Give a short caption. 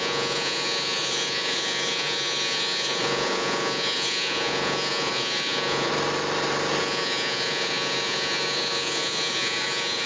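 Handheld angle grinder running with a steady whine while its disc cuts into the steel at the rear of a van, throwing sparks. The gritty cutting noise eases off and comes back several times as the disc is pressed in and lifted.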